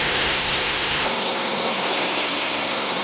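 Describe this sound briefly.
Thermacut SD55 plasma cutter's machine torch cutting metal plate on a CNC table: a loud, steady hiss of the plasma arc and air.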